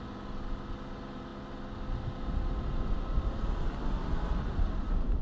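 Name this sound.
campervan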